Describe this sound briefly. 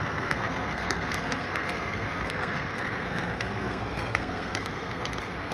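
Electric model train rolling along its track: a steady running rumble of wheels and motor, with scattered small clicks.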